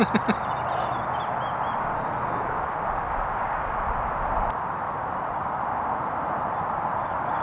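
Steady outdoor background noise, then, near the end, the single sharp click of a golf club striking the ball.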